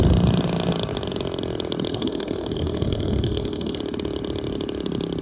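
Single-cylinder two-stroke DLE 55RA gas engine on a 1/5-scale P-51D model airplane, running on the ground. It is a little louder in the first second, then settles to a steady idle as the model taxis on grass.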